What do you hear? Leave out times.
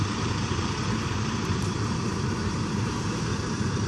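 SM42 diesel shunting locomotive idling with a steady low engine hum.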